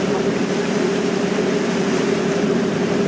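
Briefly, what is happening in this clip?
Steady drone of a river cruise ship's engines heard on deck while under way, a constant low hum over an even hiss of wind and water.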